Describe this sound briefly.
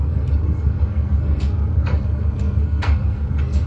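Small electric motor turning a threaded rod to drive a trombone capacitor's carriage along its steel rail, a steady low drone with a few short sharp clicks or squeaks from the moving carriage.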